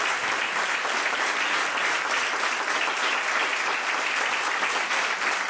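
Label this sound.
crowd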